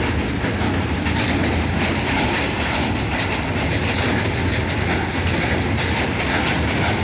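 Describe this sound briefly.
Freight train of tank wagons rolling past behind a diesel locomotive: a steady rumble with wheels clacking over rail joints.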